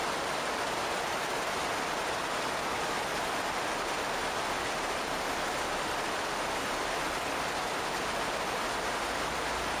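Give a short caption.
Rain drumming on a non-metal house roof, heard from inside the attic under it: a steady, even hiss that does not change.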